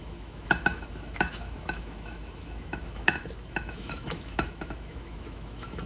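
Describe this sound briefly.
Chopsticks clicking and scraping against a glass bowl in irregular taps, each with a short glassy ring, as potato and carrot chunks are pushed into a pot of broth.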